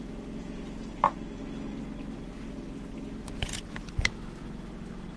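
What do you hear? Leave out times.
Steady low mechanical hum, like a small engine or motor running.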